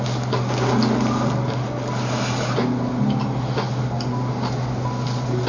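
Close chewing and mouth sounds of a person eating a nori-wrapped rice ball, with scattered small clicks, over a steady low hum.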